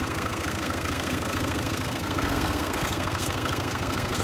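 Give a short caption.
A tractor's diesel engine running steadily with an even firing rhythm, heard from the driver's seat.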